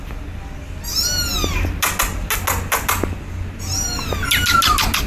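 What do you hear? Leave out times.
Kittens meowing: three high, arching calls. Two quick runs of sharp clicks.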